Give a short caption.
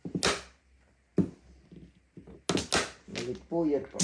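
Mahjong tiles clacking as they are drawn and discarded onto a felt-topped mahjong table.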